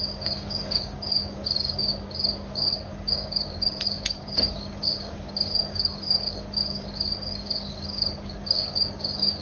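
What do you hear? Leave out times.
Crickets chirping in a steady, high, pulsing trill, with a low steady hum underneath and a few faint clicks.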